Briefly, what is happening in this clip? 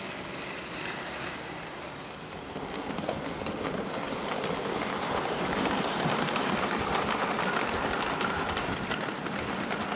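00 gauge model locomotives running on the layout track.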